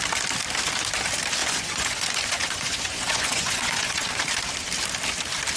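Steady, dense crackling made of many irregular pops and clicks over a hiss.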